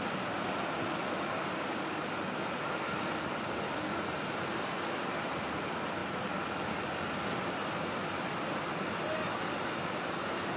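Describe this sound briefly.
Boeing 737-800's CFM56 jet engines on landing.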